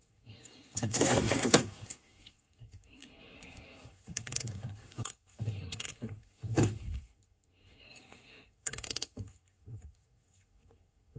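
Nylon zip ties being pulled tight around a rubber CV axle boot, ratcheting in short rasps, with scattered sharp clicks and handling knocks.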